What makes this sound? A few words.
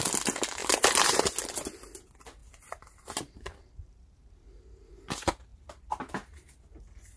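foil wrapper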